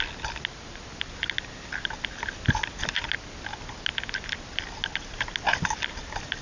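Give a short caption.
Underwater recording from a towed Water Wolf camera: a steady hiss of water noise with irregular, scattered sharp clicks and ticks.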